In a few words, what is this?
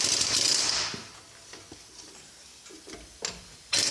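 impact wrench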